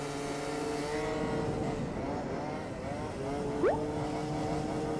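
Tuned two-stroke 70cc scooter engines running hard at high revs. The revs sag and then climb again, and one short, sharp rising rev about four seconds in marks the scooter ahead lifting into a wheelie.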